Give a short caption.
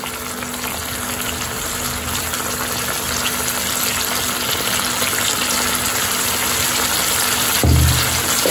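Onions and ground spice paste frying in mustard oil in a kadai: a steady sizzle that slowly grows louder.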